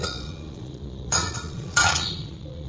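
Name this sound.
cookware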